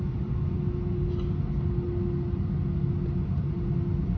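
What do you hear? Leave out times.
Airbus A319 cabin noise as the jet rolls out on the runway after landing: a steady low rumble from the engines and the wheels, heard from inside the cabin, with an engine tone that slowly drops in pitch as the aircraft slows.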